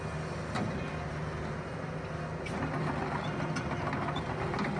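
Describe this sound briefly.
JCB JS130 tracked excavator's diesel engine running steadily with a low drone while the machine works its hydraulics and travels on its steel tracks.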